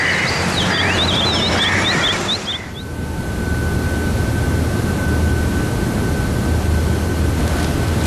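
Birds chirping over a city's background noise for about three seconds. Then a quieter indoor room tone with a low hum and a steady high-pitched tone.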